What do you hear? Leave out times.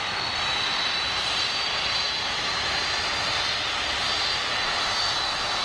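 Lockheed C-5M Super Galaxy's four General Electric F138 turbofan engines running on the ground. It is a steady, loud jet whine with high whistling tones over a dense rush.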